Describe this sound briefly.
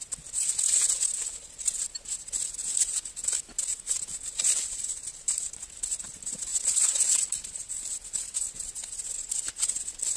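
Torn strips of coloured paper rustling as they are woven over and under one another and pressed flat by hand, in short irregular rustles.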